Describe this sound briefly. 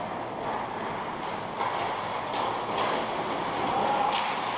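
Ice hockey play on a rink: skate blades scraping the ice and sticks and puck clacking, many short sharp knocks over a steady hiss.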